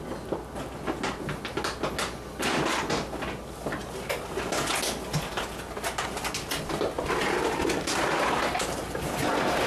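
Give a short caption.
Sugar glider eating Froot Loops at its cage: crunching.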